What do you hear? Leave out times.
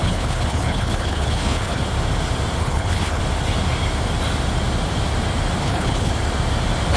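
Steady low rumble of construction machinery and road traffic.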